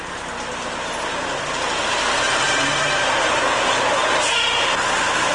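Traffic on a busy city street: a steady mix of vehicle engines that slowly grows louder, with a short hiss about four and a half seconds in.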